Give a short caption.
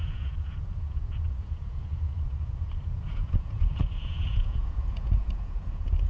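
Airflow of a paraglider in flight buffeting the camera microphone: a steady low wind rumble.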